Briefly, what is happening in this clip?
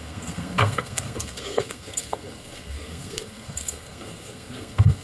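Scattered clicks and light knocks from hand-handling small tools and a USB-C connector's metal and plastic parts on a workbench.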